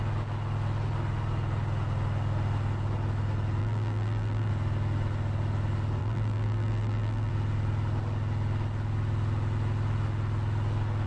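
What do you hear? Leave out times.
Motorcycle engine running under way at highway speed, with wind and road noise.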